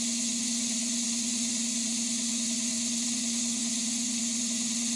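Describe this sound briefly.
Log band saw ripping a large log lengthwise, with a steady hum under the high hiss of the blade cutting through the wood, at an even level.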